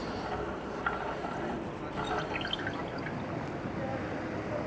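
Steady street background noise as an electric bike comes to a stop, with a few light clicks and then a sharp click with a short, very high-pitched squeak about two seconds in.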